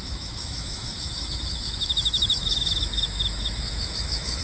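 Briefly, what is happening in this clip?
A chorus of night insects, crickets among them, trilling steadily at several high pitches.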